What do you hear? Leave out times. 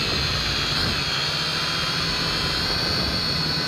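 Syma X5C toy quadcopter's four small brushed motors and propellers whining steadily in a hover, heard close up from its onboard camera.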